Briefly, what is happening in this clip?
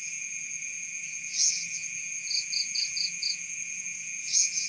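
Night insects calling. One keeps up a steady high trill.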